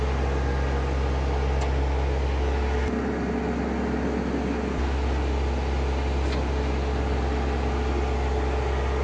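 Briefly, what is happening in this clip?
Self-loading concrete mixer's diesel engine running steadily, heard from inside the cab, while the machine draws water into its tank.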